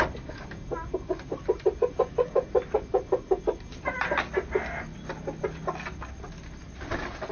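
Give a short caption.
Domestic fowl clucking.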